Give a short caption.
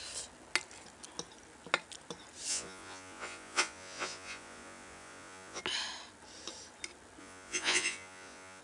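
A person chewing and eating noodles.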